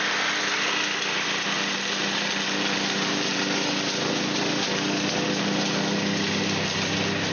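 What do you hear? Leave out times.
PowerSmart 209cc gas walk-behind mower running with its blade spinning, freshly started for the first time, while it bags leaves and grass.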